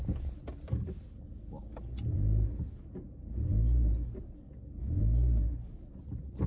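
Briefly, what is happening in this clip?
Car engine and road rumble heard from inside the cabin while driving slowly.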